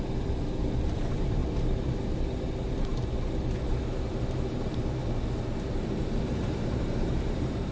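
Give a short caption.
Semi truck cruising on a snow-covered highway, heard inside the cab: a steady low drone of the engine and tyres.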